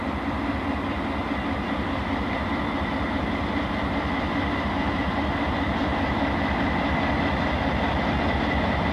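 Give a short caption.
CN freight train passing close by: the steady rumble of its diesel locomotives and rolling railcars.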